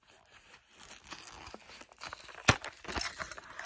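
Plastic blister of a Hot Wheels short-card package being torn open, crinkling and crackling, with one sharp snap about two and a half seconds in.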